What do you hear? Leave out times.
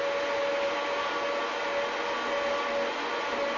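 Countertop blender running through its automatic smoothie cycle on a protein shake.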